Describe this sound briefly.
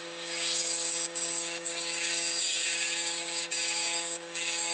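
Laguna Revo wood lathe running with a steady motor whine while a carbide tool cuts the spinning winged ash bowl, the scraping hiss of the cut coming and going.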